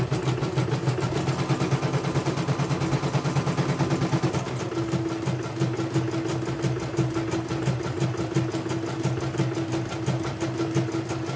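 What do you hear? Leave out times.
Computerized home embroidery machine (Elyana) running on its own, stitching out a test design after a repair.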